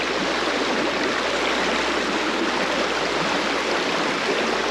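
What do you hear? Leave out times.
Creek water running over a shallow riffle: a steady rushing.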